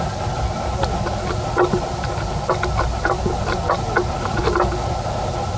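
Steady insect drone in the forest canopy. A quick, uneven run of about ten short, sharp clicks comes from about one and a half to four and a half seconds in.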